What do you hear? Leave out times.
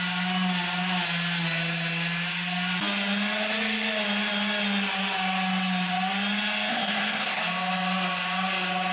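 Handheld rotary tool clamped in a vise, running steadily with a polishing wheel as brass cartridge-case lighter parts are buffed against it. Its motor whine shifts slightly in pitch now and then.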